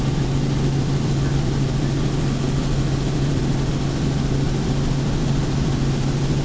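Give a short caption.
Helicopter engine and rotor noise in flight, heard from inside the cabin: a loud, steady drone with no let-up.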